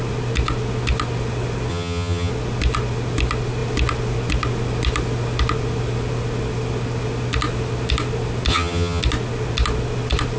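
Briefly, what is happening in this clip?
Keystrokes on a Planck Hi-Pro mechanical keyboard with Cap Yellow linear switches and PBT keycaps: single key presses in small spaced groups.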